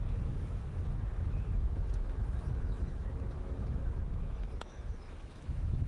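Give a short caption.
Wind buffeting the microphone with a steady low rumble.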